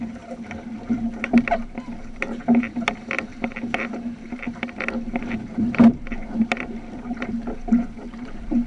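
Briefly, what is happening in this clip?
Outrigger canoe under paddle: water slapping and splashing against the hull close by, with irregular sharp splashes from the paddle strokes over a steady low hum.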